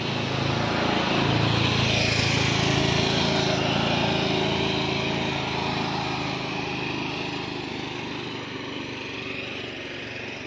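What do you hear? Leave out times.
The engine of a small motor vehicle passing on the road.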